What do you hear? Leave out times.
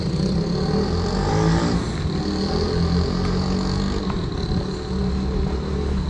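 A motor vehicle driving past.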